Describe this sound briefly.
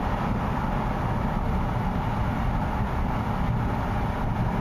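Road traffic noise: a steady wash of passing vehicles, with a low rumble.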